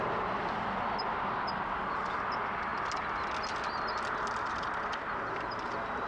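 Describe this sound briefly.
Distant engine noise.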